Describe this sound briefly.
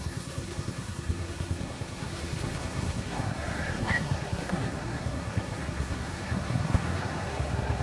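Low, uneven rumble of motorbike engines in passing street traffic.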